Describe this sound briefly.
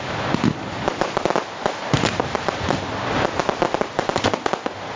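Fireworks shells firing from ground racks of mortar tubes in a hand-lit display: a dense, continuous run of sharp bangs over a steady rushing noise.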